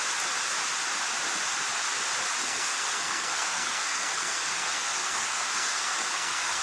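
Steady, even rush of water from a waterfall.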